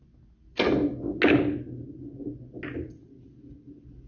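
A three-cushion billiard shot. The cue strikes the ball with a sharp click about a second in, then comes a louder click of ball hitting ball. The balls run on with a low rumble, and a lighter click of ball on ball comes near the end.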